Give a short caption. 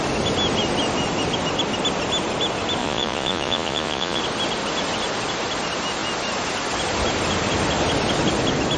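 Steady rushing water and rain, swelling and easing a few times, with a rapid, high-pitched ticking animal call repeating over it.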